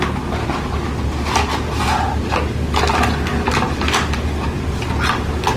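Cardboard box being opened and a folded paper leaflet pulled out and unfolded: irregular rustles, crinkles and small clicks, busiest in the middle and again near the end, over a steady low room hum.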